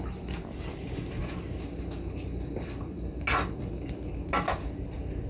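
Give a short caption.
Metal spoon clinking and knocking against a frying pan as rice noodles and vegetables are stirred: scattered sharp clinks at irregular intervals, with a few scrapes between them.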